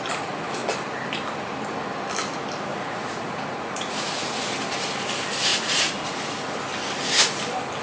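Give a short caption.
Close-up eating by hand: fingers squishing rice and curry on a steel plate, with wet mouth smacks while chewing. The sounds come as scattered sharp wet clicks over a steady hiss.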